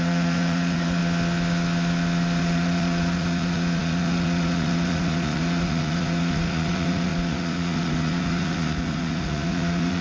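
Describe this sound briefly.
Evinrude 35/25 two-stroke jet outboard running at low throttle just after starting.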